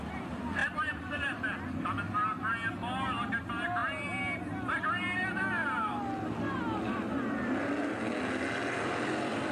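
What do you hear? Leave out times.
Dirt-track modified race cars running in a pack, their V8 engines rising and falling in pitch as they pass.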